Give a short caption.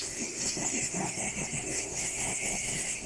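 Deminuage NanoPen microneedling pen buzzing faintly and steadily as its needle tip is moved over the skin.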